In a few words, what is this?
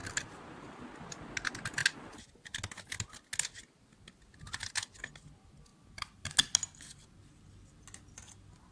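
scraping plastic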